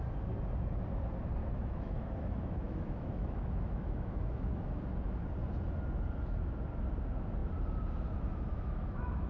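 Street ambience of a city: a steady low rumble of passing vehicles, with a faint high whine joining near the end.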